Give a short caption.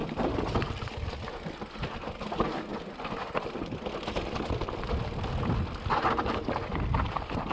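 Electric mountain bike riding over a loose, rocky trail: tyres crunching over stones and the bike clattering with constant irregular knocks, with wind rushing on the microphone.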